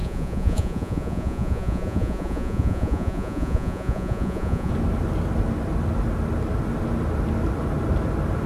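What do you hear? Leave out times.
Car pulling away from a stop, heard from inside the cabin.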